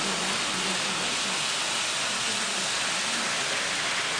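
Steady rushing and whirring of H0-scale model trains running over the track.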